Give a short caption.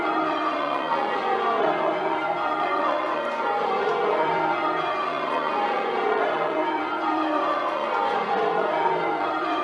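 A ring of ten church bells being change rung, heard from the ringing chamber below: a steady stream of bell strokes in repeated rows running down the scale from treble to tenor.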